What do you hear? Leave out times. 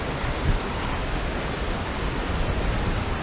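Fast mountain river rushing over rocks, a steady noise of running water.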